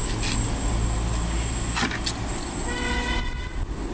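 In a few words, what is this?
car horn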